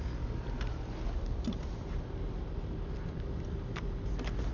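Steady low rumble of wind on the microphone, with a few sharp clicks and one louder knock about one and a half seconds in.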